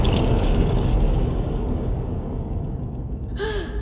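A low rumble slowly dying away, the tail of a loud gunshot boom. Near the end comes a short, sharp gasp.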